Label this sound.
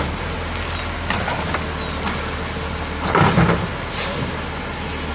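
garbage truck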